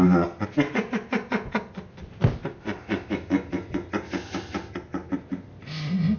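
A person's voice in a long run of short pitched pulses, about four to five a second. A single sharp hit comes about two seconds in.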